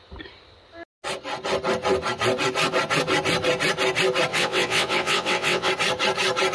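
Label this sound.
scraping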